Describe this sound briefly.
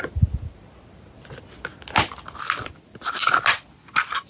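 A small metal-framed clutch's clasp clicking open and nail polish bottles knocking against it as they are handled.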